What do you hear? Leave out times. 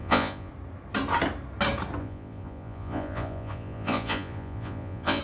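Metal spatula clinking and scraping against a kadhai as sautéed red amaranth greens are turned over and mixed, about ten sharp, irregular clinks.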